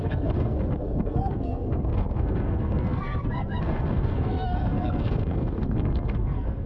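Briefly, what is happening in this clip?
Roller coaster ride heard from a front-row seat: heavy wind buffeting the microphone and the rush of the train.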